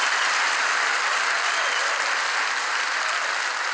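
A large congregation applauding, a steady dense clapping that eases off slightly toward the end.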